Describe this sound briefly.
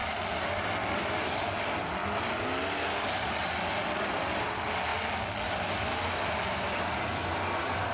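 Several demolition derby trucks' engines revving up and down together, with the occasional bang of a collision.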